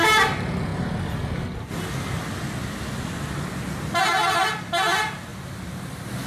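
Bus horn: a short multi-tone blast ending about half a second in, then two more short blasts about four and five seconds in, over steady bus engine and traffic noise.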